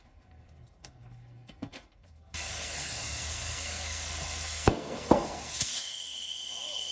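Compressed air hissing into a freshly mounted Dunlop American Elite motorcycle tire on a tire changer. The hiss starts suddenly about two seconds in and cuts off near the end, with three sharp pops around the middle as the tire beads snap onto the rim.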